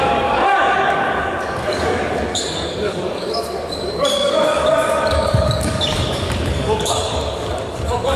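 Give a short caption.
A futsal ball being kicked and bouncing on a wooden sports-hall floor, with players' voices calling out, all echoing in a large hall.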